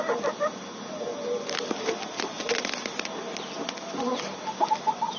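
Scattered sharp clicks and knocks of movement and handling in a chicken coop, with a wavering animal call at the start and a quick run of short high calls about four and a half seconds in.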